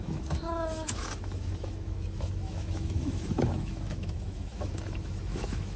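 Steady low hum of a waiting car's engine heard from inside the cabin, with people climbing in and rustling about; a single sharp knock about three and a half seconds in.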